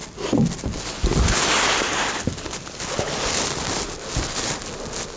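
Footsteps crunching and rustling through dry fill and old paper debris on a wooden attic floor, with scattered small cracks and crinkles.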